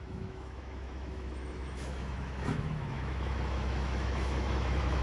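Diesel engine of a custom Peterbilt semi truck running with a deep, low rumble that grows steadily louder, with a short sharp noise about two and a half seconds in.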